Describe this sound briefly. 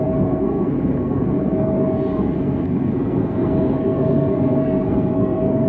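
MAN NG 273 T4 articulated city bus's LPG engine idling steadily while the bus stands still.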